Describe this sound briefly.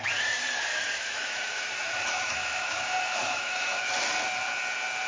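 DeWalt portable band saw cutting through taped stainless-steel braided AN hose: the motor starts a moment in, runs with a steady whine over the rasp of the blade cutting.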